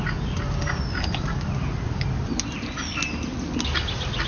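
Outdoor rural ambience: small birds chirping now and then, with a cluster of chirps near the end, over a steady low rumble of breeze and scattered small clicks.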